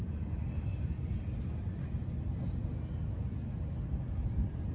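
Autorack freight cars rolling past on the rails: a steady low rumble of steel wheels on track, with faint thin high tones over it.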